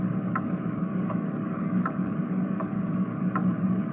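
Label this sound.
cricket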